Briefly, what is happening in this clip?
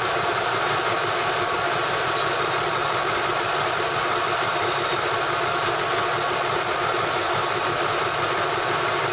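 Metal lathe's motor and headstock gears running with a steady whine of several tones.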